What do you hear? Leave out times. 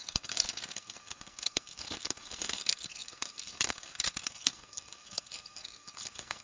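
Rapid, irregular clicks, taps and squeaks from hard truck-bed cover panels being handled, set down and pressed into place on a pickup's bed rails.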